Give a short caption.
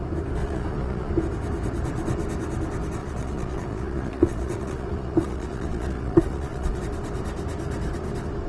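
Coloured pencil shading on drawing paper: a steady scratchy rubbing, with scattered sharp ticks as the pencil tip strikes the paper.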